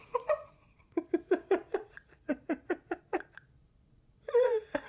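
A man laughing: a run of quick, rhythmic ha-ha pulses for about three seconds. A short vocal sound follows near the end.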